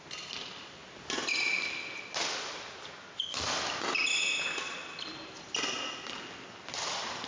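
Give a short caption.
Doubles badminton rally.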